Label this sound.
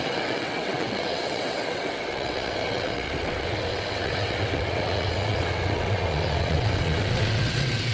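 train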